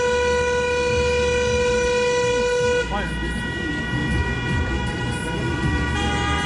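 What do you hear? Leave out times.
Several car horns held in long continuous blasts, the celebratory honking of a wedding convoy.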